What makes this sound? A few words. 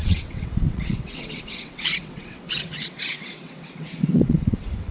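bird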